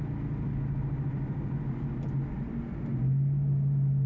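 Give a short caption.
Car engine and exhaust droning at a steady cruise, heard from inside the cabin while driving alongside a concrete wall that throws the exhaust note back. The pitch holds level.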